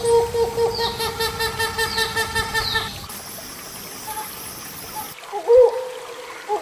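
Hornbill calls from a hornbill-caller recording. First comes a fast pulsing call with thin, high falling chirps over it. After a quieter gap, loud hooting notes begin about five and a half seconds in and repeat roughly every second.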